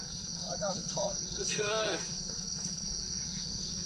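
A steady high-pitched drone of insects, with faint voices talking in the background about one and two seconds in.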